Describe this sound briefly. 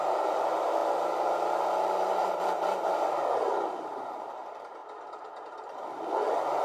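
Simulated RC crawler-truck engine sound from the Sense Innovations ESS One Plus sound library, played back through a computer's speakers.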